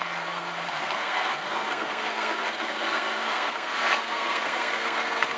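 Ferrari F430's 4.3-litre V8 with a Meisterschaft race exhaust, heard from inside the cabin and running at a steady note. The pitch drops about a second in, then rises and holds steady again.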